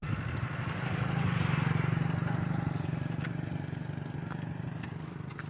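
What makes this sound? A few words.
motorcycle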